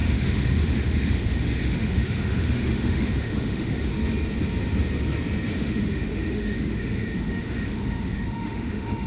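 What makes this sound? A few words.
freight train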